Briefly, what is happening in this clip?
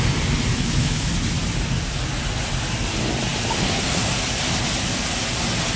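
High-pressure water jets of a Wash World Razor touchless car wash spraying a van, heard from inside the van: a steady hiss over a low rumble.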